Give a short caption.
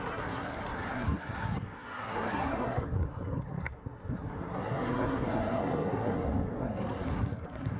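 Wind buffeting the microphone and road noise from a bicycle ride along a street, with traffic passing on the road alongside.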